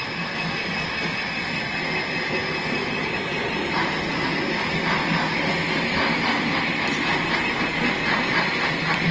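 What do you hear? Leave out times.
Märklin model train running on its track: a steady electric-motor whine with the wheels clicking over rail joints and points.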